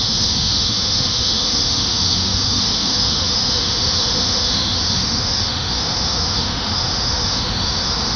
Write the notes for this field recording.
A post for World Honey Bee Day! Honey bees swarming a flowering shrub. Cicadas. Passing traffic.